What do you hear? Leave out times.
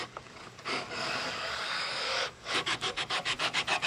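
Fine side of a flat Norton oil stone, wet with kerosene, rubbed back and forth over the gasket face of a planer's gearbox casting to hone off varnish. The strokes are short and quick, with a few brief pauses.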